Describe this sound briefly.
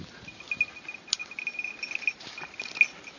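Rustling steps through tall grass and reeds, with scattered clicks.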